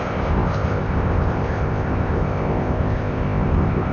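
Steady outdoor background noise: an even low rumble and hiss with no distinct event.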